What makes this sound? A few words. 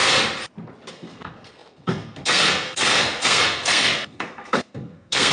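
nail gun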